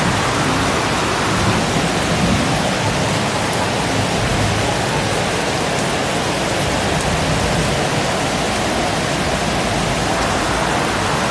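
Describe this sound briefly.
Heavy rain pouring down steadily, an even hiss with no let-up.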